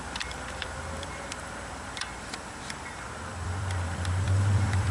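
A motor vehicle's low engine rumble, building up loudly about three and a half seconds in, with a few sharp clicks scattered through it.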